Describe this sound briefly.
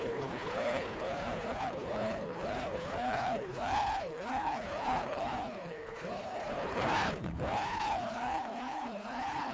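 FPV quadcopter's electric motors and propellers, heard through its onboard camera.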